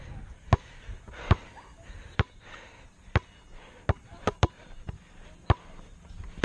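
Basketball dribbled on an asphalt court: a steady run of sharp bounces, a little under one a second, about ten in all.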